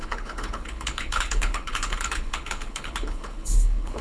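Typing on a computer keyboard: a fast run of key clicks for about three seconds, then a brief louder noise near the end, over a steady low hum.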